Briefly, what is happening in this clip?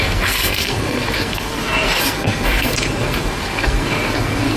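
Close-miked eating of thick stir-fried yakisoba noodles: slurping strands in from chopsticks and wet chewing, with many small mouth clicks.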